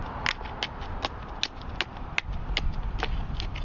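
A shovel digging into dirt and scraping as soil is shovelled back into a fence-post hole, heard as a string of short, sharp, irregular scrapes and knocks. Wind rumbles on the microphone underneath.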